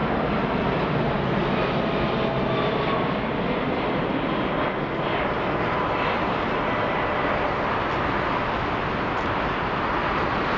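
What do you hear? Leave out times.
Boeing 747-400 freighter's four jet engines running steadily on final approach, with landing gear down.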